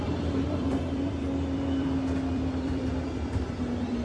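Steady running drone inside a moving passenger vehicle: a low hum with a single tone that slowly sinks in pitch over a wash of road-and-motor noise.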